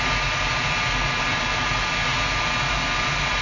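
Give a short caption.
A commercial wok stove runs with a steady roar, with a few faint steady whines over it, while battered mushrooms deep-fry in its wok.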